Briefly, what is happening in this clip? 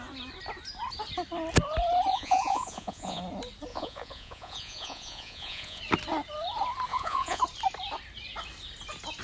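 Chickens clucking in a pen: a few drawn-out calls early on.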